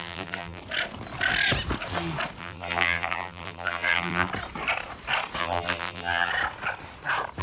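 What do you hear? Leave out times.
Male guanacos fighting and chasing one another, giving many short, shrill calls one after another, with scuffling.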